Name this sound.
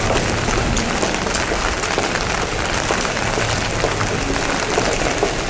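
rain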